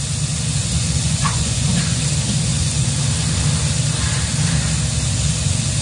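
Meat, tomato, onion and garlic sautéing in a wok: a steady sizzling hiss with a low, even rumble beneath it.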